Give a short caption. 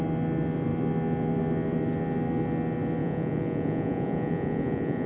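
Airbus A320 jet engines heard inside the cabin during the climb after take-off: a steady, loud drone with a hum of several steady tones.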